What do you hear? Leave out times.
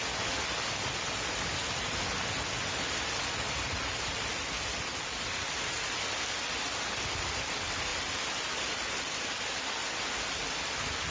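Steady rain falling on open water and a wet bamboo raft, an even hiss.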